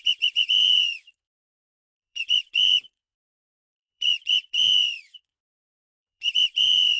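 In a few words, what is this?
whistle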